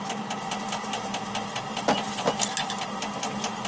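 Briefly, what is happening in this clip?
A few sharp clicks from plastic film being pressed onto tape.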